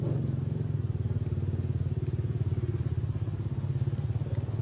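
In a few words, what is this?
engine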